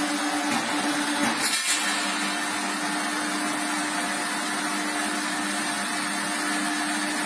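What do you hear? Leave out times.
CNC tube bending machine running while it bends tube: a steady motor hum with hiss, broken by a few sharp clicks and knocks from the bending head.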